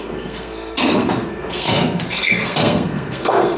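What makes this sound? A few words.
trowel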